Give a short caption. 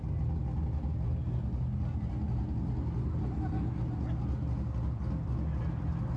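A car engine idling steadily close by, a low even rumble, with voices from the crowd in the background.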